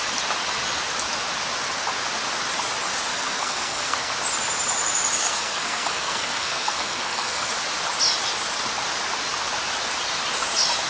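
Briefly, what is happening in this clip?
Steady rain falling, an even hiss. A few short, high chirps stand out over it.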